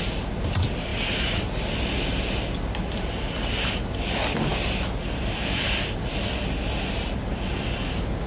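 Computer keyboard keys and mouse clicks, with a man's breathing heard as soft puffs about once a second. Two louder knocks stand out, about a half and four seconds in, and a quick double click comes near the end.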